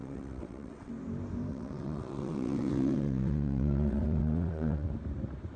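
A car drives past close by. Its engine note swells to a peak about three to four and a half seconds in, then drops away sharply near five seconds.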